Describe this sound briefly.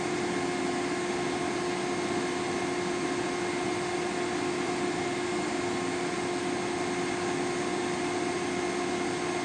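Servo motor on a Siemens Simodrive 611U drive being test-run at about 2,670 rpm under speed control. A steady whir with a constant whine that does not change.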